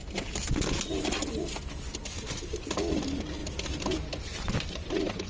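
Several domestic pigeons giving low, rolling courtship coos over and over, with a loud sudden thump about half a second in.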